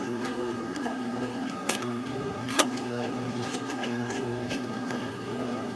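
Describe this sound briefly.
Sewing machine humming steadily, with a few irregular clicks as the needle is walked slowly over the coil of a separating zipper.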